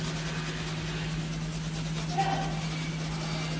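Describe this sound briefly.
A steady low hum with faint scratchy rustling over it.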